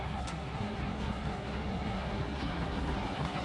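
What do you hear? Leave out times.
Diesel engine of a Cat 424 backhoe loader working under load as its front bucket pushes and levels stone aggregate.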